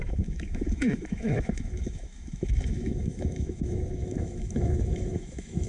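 Irregular underwater knocks and clunks, several a second, from a speargun shaft and line knocking against the rocky seabed, heard through a GoPro's waterproof housing. A faint steady low hum runs under it from about halfway in.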